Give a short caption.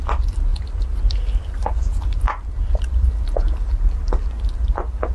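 A wooden spoon stirring sticky rice into a thick liquid in a glass bowl, making scattered short wet clicks and taps.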